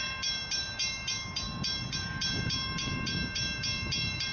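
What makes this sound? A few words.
crossing bell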